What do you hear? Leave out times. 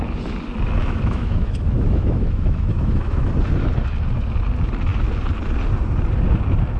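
Mountain bike running down a dirt flow trail: steady rumble of tyres on the ground with wind buffeting the action camera's microphone, and short knocks and rattles from the bike now and then.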